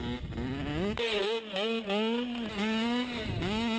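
Dirt bike engine revving up and down as the throttle is worked, its pitch dipping and climbing again several times.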